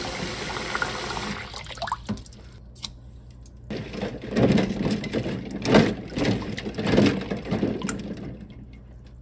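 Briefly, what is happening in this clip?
Tap water running into a stainless steel bowl of raw chestnuts in a kitchen sink, a steady rush of water.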